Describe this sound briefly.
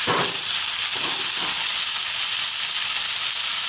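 Small fish frying in hot mustard oil in a kadhai: a steady sizzle with a few brief clicks from the pan.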